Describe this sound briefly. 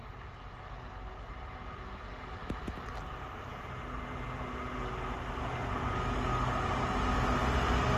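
DB Cargo Class 66 diesel locomotive passing.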